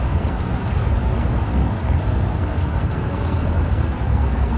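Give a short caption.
Single-jet fountain steadily splashing into its pool.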